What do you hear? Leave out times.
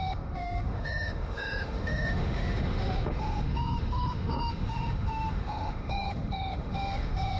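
Paragliding variometer beeping: a continuous run of short beeps whose pitch slowly rises and falls, tracking the glider's climb and sink, over heavy wind noise on the microphone.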